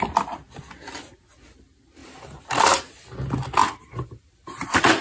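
Handling noise from a small tube caddy being picked up and opened: scattered clicks and taps, a brief scuff about two and a half seconds in, and a quick run of sharp clicks near the end.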